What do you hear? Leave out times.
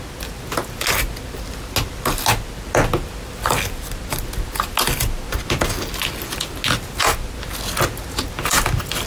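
Orange slime being squeezed, pulled and torn by hand, giving irregular sticky pops and crackles.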